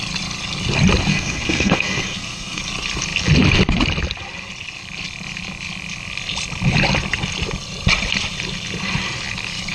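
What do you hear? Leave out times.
Water pouring from a hull's through-hull outlet into the water at the waterline.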